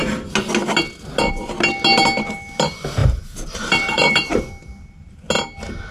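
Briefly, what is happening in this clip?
Taped-together exhaust pipe bends clinking and knocking against metal as they are handled and test-fitted, with short ringing tones after some knocks.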